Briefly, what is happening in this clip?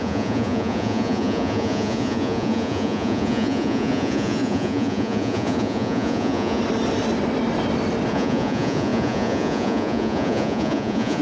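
BNSF double-stack intermodal freight train passing: the lead diesel locomotives drone low as they approach.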